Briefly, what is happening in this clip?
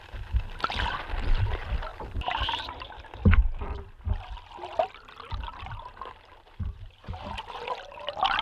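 A bladed musky lure heard underwater through a hydrophone as it is pulled through the water and swept beside the boat: watery gurgling and swishing that swells and fades several times, with a few low thumps.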